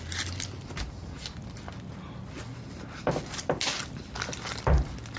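Paper burger wrapper crinkling in the hands as a burger is bitten into and eaten: soft rustling, with a few sharper crackles in the second half.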